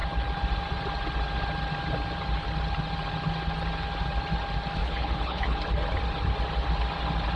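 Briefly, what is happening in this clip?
Steady background noise picked up by a nest-box camera microphone, with a constant thin whine running through it; no kestrel calls.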